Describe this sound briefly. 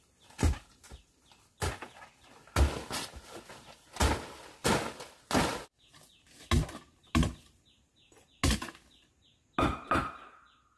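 A blade chopping into bamboo culms.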